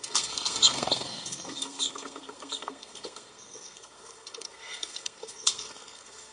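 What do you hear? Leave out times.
Small songbirds at a feeder chirping faintly now and then.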